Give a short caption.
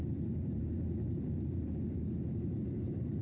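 Steady low rumble of airliner cabin noise in cruise flight, heard from inside the cabin by a window seat, even and unchanging.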